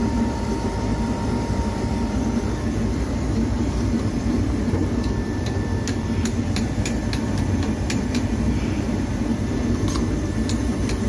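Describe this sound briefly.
Split air conditioner's outdoor condensing unit running steadily, with the compressor humming and the condenser fan turning, under load just after being recharged with freon.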